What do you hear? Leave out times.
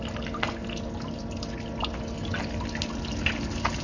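Water and vinegar flush solution trickling and splashing from the outboard's tell-tale outlet back into the tub, driven by a submersible utility pump that hums steadily underneath.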